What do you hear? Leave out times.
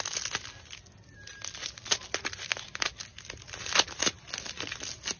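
Plastic packaging and white foam wrap crinkling and tearing as hands unwrap a parcel item, in irregular crackles with a few louder sharp snaps.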